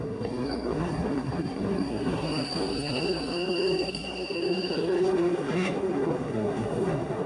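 Bernina line electric train running, with its wheels squealing on a curve in several high, steady tones for about five seconds. A single sharp knock comes about five and a half seconds in.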